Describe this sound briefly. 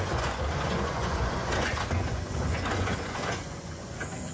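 All-electric side-loading garbage truck at work: a steady electric and hydraulic hum with no diesel engine note, broken by repeated clunks and bangs as it moves and handles the curbside carts.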